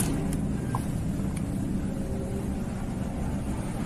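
A steady low rumble, like a running engine, with a few faint clicks as the diode leads are handled.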